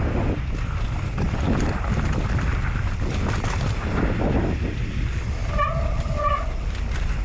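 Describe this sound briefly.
Mountain-bike disc brakes howling in short, horn-like honks at one steady pitch, a dozen or so times as the rider brakes down the trail, over the constant rumble and rattle of tyres on rough dirt and wind.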